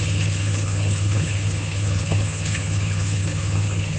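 Sliced onions sizzling in hot oil in an aluminium pressure cooker as they are stirred with a wooden spatula, with a couple of faint taps. A steady low hum runs underneath.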